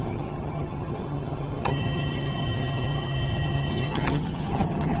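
Car road noise heard from inside a moving car on a dashcam, a steady rumble. About two seconds in there is a click, then a steady high tone for about two seconds. Just after four seconds the road noise grows louder and a wavering mid-pitched tone comes in.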